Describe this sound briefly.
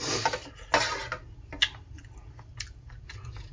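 Eating utensils clinking and scraping against a dish over and over at an irregular pace, as someone eats a meal.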